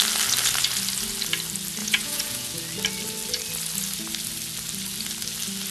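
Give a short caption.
Breaded fish chops deep-frying in hot oil in a small iron kadai.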